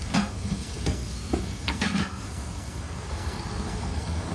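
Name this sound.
frying food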